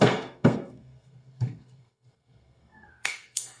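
A few soft clicks and taps from tarot cards and a card deck being handled on a tabletop, ending with two sharp clicks in quick succession about three seconds in.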